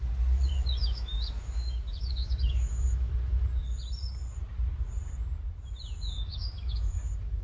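Small birds chirping in short warbling phrases, faint, over a steady low outdoor rumble, with a thin high note repeated about once a second. Near the end the chirping stops and a louder low rumble rises.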